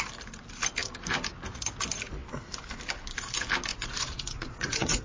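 Keys jangling, with a rapid run of small clicks and rattles as the truck's cab door is unlocked.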